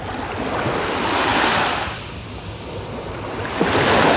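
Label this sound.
ocean waves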